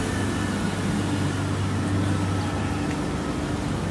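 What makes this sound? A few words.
road traffic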